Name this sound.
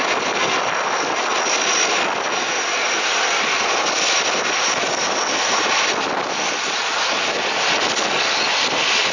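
turboprop aircraft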